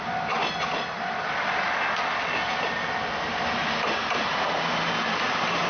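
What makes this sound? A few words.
train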